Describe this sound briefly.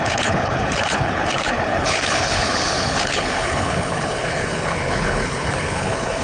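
Class 158 diesel multiple unit idling at the platform with a steady engine hum.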